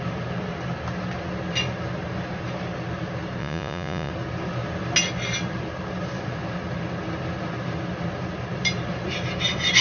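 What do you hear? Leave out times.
Metal spatula clicking and scraping against an iron tawa a handful of times while a parotta cooks.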